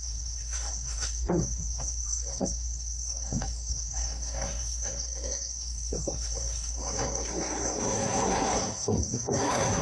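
Steady high drone of an insect chorus, with a sharp loud knock about a second in and lighter knocks and taps scattered after it. Near the end comes a scraping rustle as a corrugated roofing sheet is slid across wooden planks.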